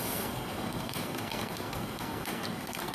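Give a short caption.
Plastic sachet of powdered matcha latte mix crinkling and being tapped as it is emptied into a mug: a run of quick crackles and ticks.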